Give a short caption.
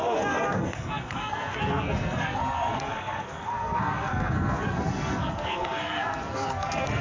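Indistinct voices of players and spectators calling out across an open playing field, over a low steady rumble.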